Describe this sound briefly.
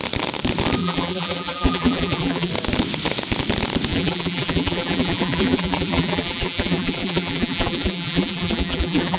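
Fireworks display: a dense, unbroken barrage of rapid crackling pops and bangs from glittering crackle shells.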